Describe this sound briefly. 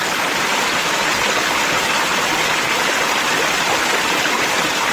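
Stream running.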